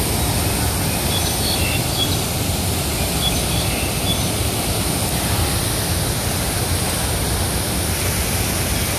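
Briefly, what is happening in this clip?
Park fountain's water jets splashing into the basin: a steady, even rushing noise that stays at one level throughout.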